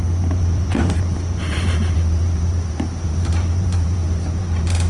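A single sharp knock about a second in, then brief rustling and a few faint ticks, over a steady low hum: a kitten playing with its toys.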